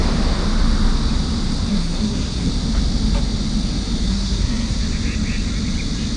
頭城鎮港口里, Yilan County - In the parking lot
Birdsong, Very hot weather, Traffic Sound
Toucheng Township, Yilan County, Taiwan, 7 July 2014